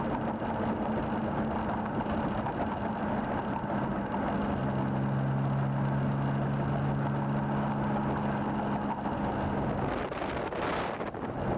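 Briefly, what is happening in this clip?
Engine of a 1992 Chevy S10 pickup, its 2.8 V6 pulling steadily at cruising speed, with road noise, heard from inside the cab.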